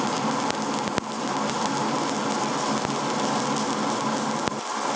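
Stick (shielded metal arc) welding: the electrode's arc giving a steady crackling hiss with a few sharp pops, about a second in and again near the end, as hardfacing beads are laid on steel plate.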